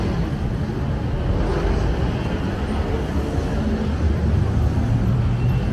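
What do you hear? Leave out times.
City street traffic.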